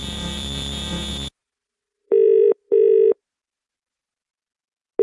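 British telephone ringing tone heard down the line: two 'ring-ring' double pulses about three seconds apart, a call waiting to be answered. Before them a steady buzzing hum cuts off suddenly about a second in.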